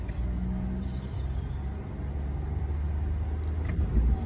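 Car driving, heard from inside the cabin: a steady low road and engine rumble, with a brief thump about four seconds in.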